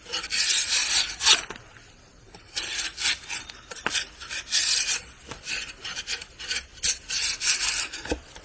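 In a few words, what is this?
woodworking tool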